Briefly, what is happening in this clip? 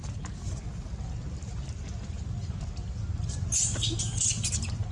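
Macaques squealing and shrieking.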